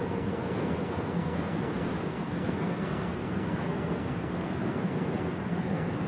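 Loaded petroleum tank wagons of a freight train rolling past, a steady rumble of wheels on the rails.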